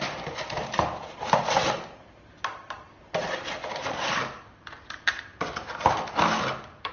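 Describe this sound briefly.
Dry no-boil lasagna sheets being handled and laid into a baking dish.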